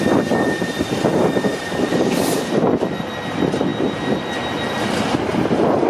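Container flat wagons of an intermodal freight train rolling past: a steady rumble of wheels on rail with irregular clattering, and a thin steady whine that stops about five seconds in.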